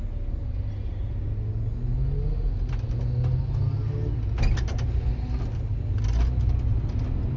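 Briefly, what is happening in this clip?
Bus engine and road rumble heard from inside the upper deck, a steady low drone.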